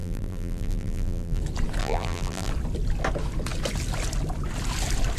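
Wind rumbling on the microphone and water washing against a small boat's hull, with a few sharp knocks and clicks of handling on board, the loudest about three seconds in.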